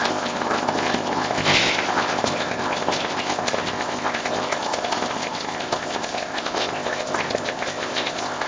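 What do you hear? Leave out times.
Pork shoulder stew bubbling steadily in its liquid in a black enamel roasting pan.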